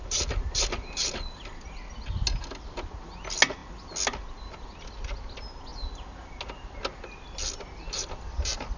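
Ratchet wrench clicking in short bursts as the wheelie bar's mounting bolts are tightened: a quick run of about five clicks at the start, two more midway and three near the end, over a low rumble.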